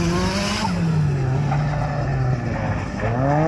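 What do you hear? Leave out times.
Drift car's engine revving hard, its pitch rising and falling again and again as the driver works the throttle through a slide, with tyres squealing on the tarmac.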